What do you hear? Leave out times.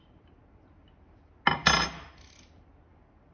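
Hand tools working the band adjuster of a 727 automatic transmission: faint clicks and scrapes.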